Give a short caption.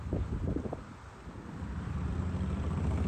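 Audi R8 sports car engine running as the car pulls slowly out to the junction.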